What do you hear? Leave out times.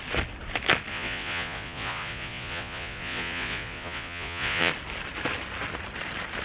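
Bubble wrap and plastic packing crinkling and rustling as they are handled and pulled apart by hand.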